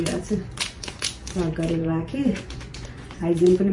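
Clear plastic zip-top bag crinkling as it is handled, short crackles between stretches of a woman's speech.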